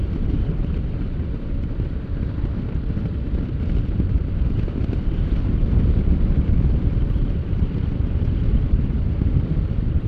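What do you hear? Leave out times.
Wind rushing over the microphone of a Honda ADV150 scooter at speed, with its engine running underneath.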